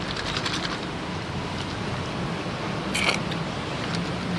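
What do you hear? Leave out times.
Steady city street traffic noise.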